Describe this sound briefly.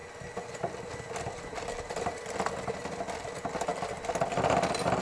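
Electric hand mixer with wire beaters running steadily through a soft butter-and-egg batter in a glass bowl, its sound swelling and easing as the beaters are worked around the bowl.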